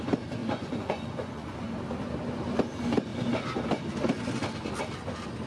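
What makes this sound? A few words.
train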